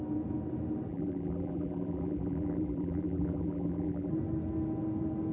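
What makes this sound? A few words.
forklift engine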